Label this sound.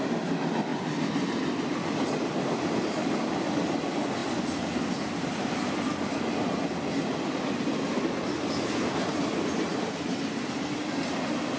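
freight train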